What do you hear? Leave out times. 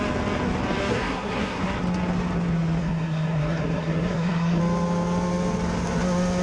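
Mini stock dirt-track race car's engine running hard at racing speed, heard from inside the cockpit.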